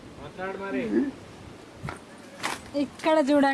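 Short bursts of people talking: a voice about half a second in, and a louder, higher-pitched voice near the end. A couple of sharp clicks come between them.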